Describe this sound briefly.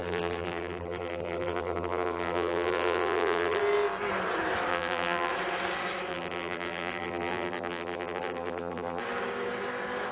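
Several small 850 Promocional class race cars running at high revs on track, their engine notes overlapping and rising and falling in pitch as they go round.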